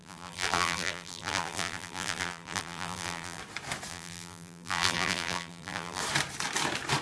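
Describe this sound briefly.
Salt scooped by the cupful from a plastic bag and poured into a plastic bin of hot water to make a brining solution, in about five separate pours, with the bag crinkling.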